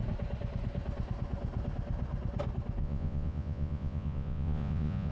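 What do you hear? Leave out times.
Royal Enfield Classic 350's single-cylinder engine running at low speed, with a steady, even pulse.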